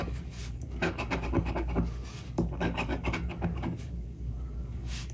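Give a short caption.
A coin scraping the scratch-off coating off a paper lottery ticket: quick, repeated scratching strokes in runs, with short pauses between them.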